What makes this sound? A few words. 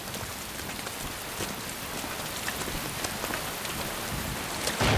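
rain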